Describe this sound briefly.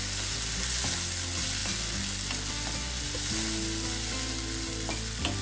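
Diced tomatoes, carrots and onions sizzling as they fry in oil in a nonstick kadai, stirred with a wooden spatula that now and then knocks against the pan.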